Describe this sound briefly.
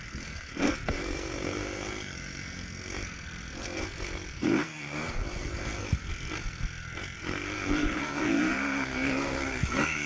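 A motocross dirt bike's engine heard from the rider's chest while riding, its pitch rising and falling over and over as the throttle is opened and closed through the track. Wind rushes across the microphone, with scattered knocks and clatter as the bike hits bumps.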